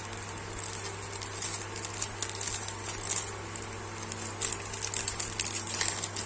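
Clear plastic sachet crinkling and crackling as fingers handle and bend it, in quick irregular bursts that start about a second in and grow busier toward the end, over a steady low hum.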